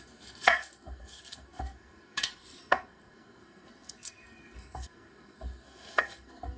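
Chef's knife cutting an onion on a plastic cutting board: single knocks of the blade on the board, about nine, spaced half a second to a second apart, with a pause in the middle.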